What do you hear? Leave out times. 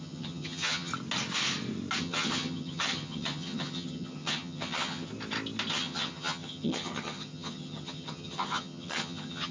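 Metal poles and mesh panels of a folding camping rack clicking and clattering as they are pulled from a bag and fitted together: irregular sharp clicks and knocks.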